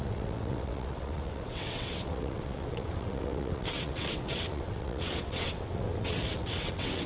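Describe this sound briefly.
Compressed-air siphon-feed spray gun spraying paint in many short hissing bursts.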